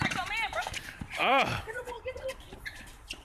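People shouting on an outdoor basketball court. A short call comes early, a louder drawn-out yell about a second in, and another short call near the end, with a few short thuds of a ball being dribbled near the start.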